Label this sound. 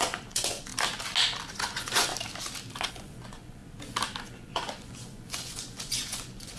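plastic wrapper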